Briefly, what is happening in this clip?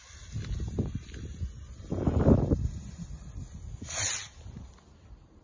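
Homemade bottle rocket firing.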